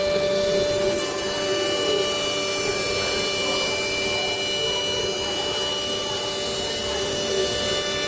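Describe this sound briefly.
CNC router spindle cutting a wooden door panel: a steady machine whine with several pitches held over the continuous noise of the cut.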